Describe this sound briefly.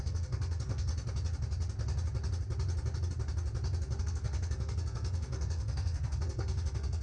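Big-block Chevrolet V8 in a drag-race Camaro, heard from inside the cabin.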